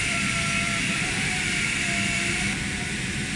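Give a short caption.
Steady machinery noise in a factory workshop: a constant low hum under a hiss.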